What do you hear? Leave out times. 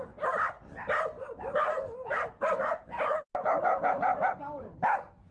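Several dogs barking rapidly and almost without pause, alarm barking at a stuffed toy tiger dangled near them.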